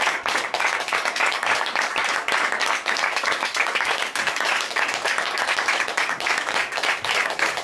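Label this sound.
audience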